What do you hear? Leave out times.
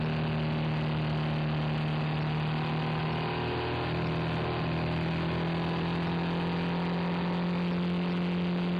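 BMW R1200RT's flat-twin boxer engine running at steady riding revs under a constant rushing noise.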